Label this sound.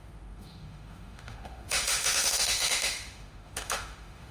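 plastic toy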